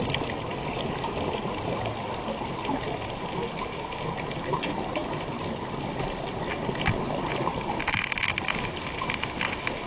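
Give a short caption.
Underwater ambience.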